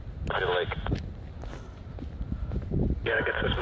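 Footsteps walking on a tarmac lane, with wind rumbling on the microphone. An airband radio plays short, tinny bursts of air traffic control voice, once about half a second in and again from about three seconds in.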